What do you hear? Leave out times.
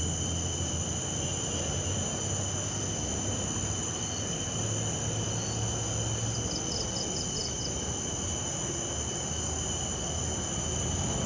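Night insect chorus, crickets shrilling in a steady high-pitched drone.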